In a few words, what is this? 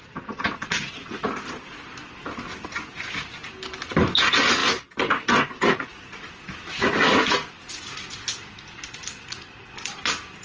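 metal pieces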